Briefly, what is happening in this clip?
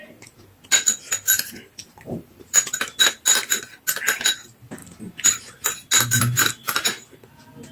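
Metal spoon clinking and scraping against a small ceramic bowl in irregular clusters of sharp, ringing clinks, as the last of the food is scooped out of the bowl.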